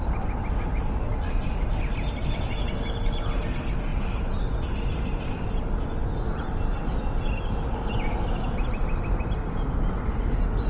02:00 Berlin, Buch, Moorlinse - pond, wetland ambience